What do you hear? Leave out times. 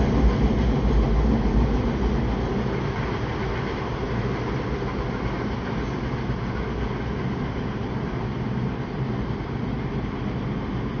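R68A subway train pulling out of the station and running away down the track.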